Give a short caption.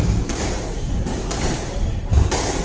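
A squash rally: the ball is struck by rackets and hits the court walls in sharp knocks at irregular intervals, echoing in the hall. There are brief high squeaks between the strikes.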